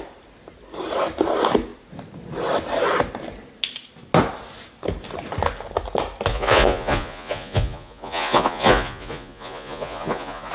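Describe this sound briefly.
Plastic shrink wrap and foil trading-card packs crinkling and tearing as sealed card boxes are unwrapped and the packs pulled out, in irregular rustles with sharp crackles.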